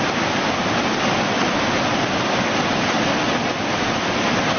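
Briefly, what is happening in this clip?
Loud, steady rush of a creek tumbling over boulders in small cascades, heard close to the falling water.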